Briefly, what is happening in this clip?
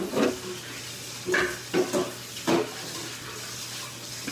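Tableware being handled: a few sharp clinks and knocks of utensils and dishes, spaced irregularly, over a low steady hum.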